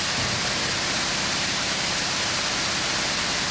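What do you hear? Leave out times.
Vertical form-fill-seal packaging machine running: a steady, even hiss with a faint hum and a few faint clicks.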